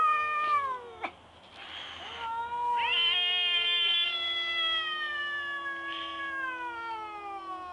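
Long-haired cat yowling at another cat coming for its food: a first yowl falling in pitch that cuts off after about a second and a half, a short hiss, then one long drawn-out yowl that slowly sinks in pitch.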